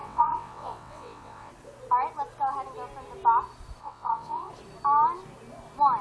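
Speech: a girl's voice calling out, in short bursts, most likely dance counts, over a faint steady low hum.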